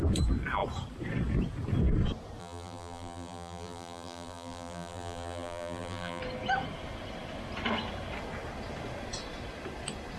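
Loud rumbling wind and handling noise on the microphone that cuts off abruptly about two seconds in, followed by a faint, steady outdoor background with a couple of brief faint sounds.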